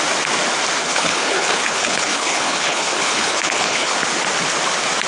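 Steady hiss of rain falling on a flowing creek, with a few faint scattered ticks.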